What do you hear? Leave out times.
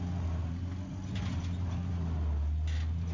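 New Holland LX565 skid steer loader's engine running under load while it drags a pickup truck out on a chain.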